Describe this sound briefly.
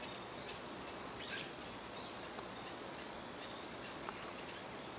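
Summer insect chorus: a steady, high-pitched shrill buzz.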